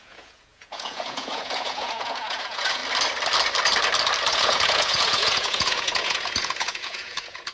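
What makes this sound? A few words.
rustling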